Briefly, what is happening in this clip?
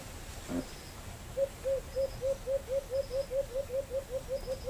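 A bird calling in a series of short, low hooting notes.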